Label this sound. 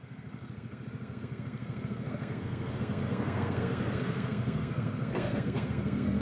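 spray can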